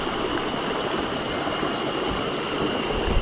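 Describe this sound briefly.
A small mountain stream flows steadily over rocks and a low cascade.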